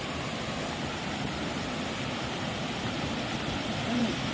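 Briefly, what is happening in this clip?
Steady rushing of a waterfall, an even wash of water noise.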